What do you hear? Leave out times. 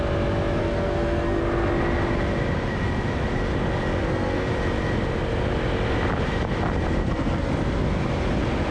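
Honda ADV scooter's single-cylinder engine running at a steady cruise under heavy wind noise on the microphone while riding.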